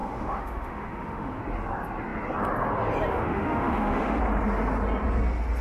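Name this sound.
street traffic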